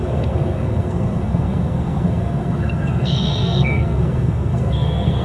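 Steady low outdoor rumble with two short, high buzzy calls, the first a little past halfway and the second about a second and a half later.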